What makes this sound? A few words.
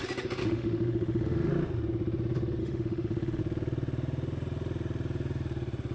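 motorcycle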